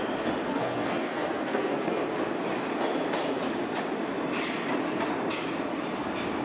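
R46 subway train rolling into the station and slowing to a stop, its wheels clattering over the rail joints. Short high wheel or brake squeals come in the second half.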